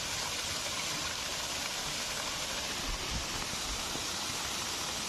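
Small waterfall spilling down a rock face into a pool: a steady, even rush of falling water.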